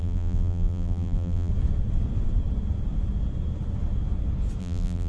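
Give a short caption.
Steady low rumble of a passenger bus's engine and tyres at highway cruising speed, heard from inside the cabin near the driver.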